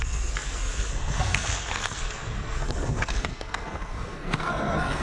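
Ice hockey skates scraping and carving on the ice, with sharp clacks of sticks and puck from about one and a half seconds in. A low rumble of wind on the microphone runs under it.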